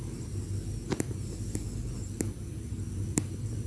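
Low steady background hum, room tone between words, with a few faint short clicks spread through it.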